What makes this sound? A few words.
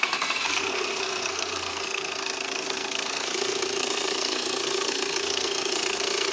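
diesel engine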